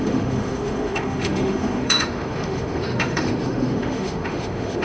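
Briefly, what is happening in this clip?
Sharp metallic clinks of a wrench on a car's wheel bolts, four of them.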